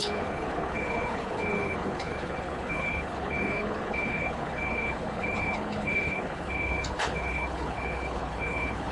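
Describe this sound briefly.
Komatsu forklift's reversing alarm sounding evenly spaced high beeps over its running engine as it backs up.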